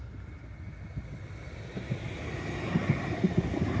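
Tram passing close by, growing louder as it approaches, with a run of low clacks from its wheels on the rails.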